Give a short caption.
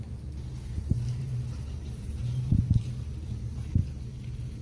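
Handling noise on a handheld camera's microphone: a steady low rumble with about eight dull, irregular thumps.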